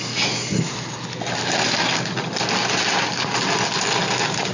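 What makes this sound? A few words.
glove rustling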